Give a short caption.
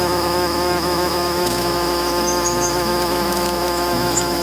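Crickets trilling in a steady high-pitched chorus.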